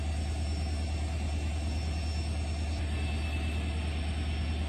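WDP4D diesel-electric locomotive's two-stroke EMD diesel engine idling with a steady, loud low rumble.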